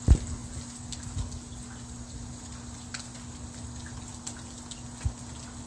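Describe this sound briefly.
A steady low hum under faint rumbling, with scattered sharp knocks and clicks.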